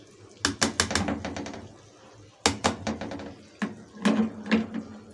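A plastic slotted spatula scraping and knocking against a metal frying pan as it tosses thin-cut potato sticks, in three short clusters of clicks.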